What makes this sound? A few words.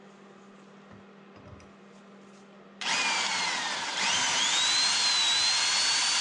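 electric drill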